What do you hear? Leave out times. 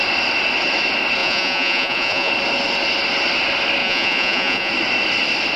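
A B-1B Lancer's four General Electric F101 turbofans running at low taxi power as the bomber rolls along the taxiway: a steady high-pitched turbine whine over a constant rush of jet noise.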